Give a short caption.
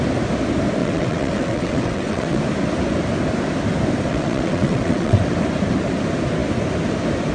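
Muddy flash-flood water rushing and churning down a swollen stream channel, a steady rush of water with no letup.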